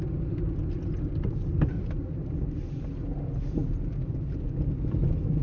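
Steady low rumble of a car's engine and tyres while driving along a paved road.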